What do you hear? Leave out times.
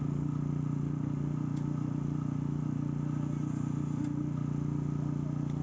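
Engine-driven concrete-pouring machinery running steadily: an even, unchanging engine drone with a strong low hum.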